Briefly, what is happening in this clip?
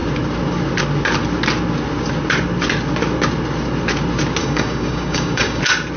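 Tarot deck being shuffled overhand by hand, the cards slapping and clicking together in quick, irregular taps.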